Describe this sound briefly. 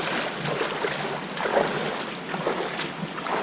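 Splashing footsteps of a person wading through a shallow creek in rubber boots.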